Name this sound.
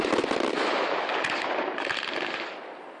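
fireworks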